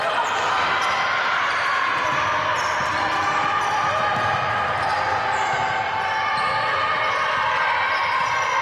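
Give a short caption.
Basketball being dribbled on a hardwood court during live play, with voices calling out on and around the court.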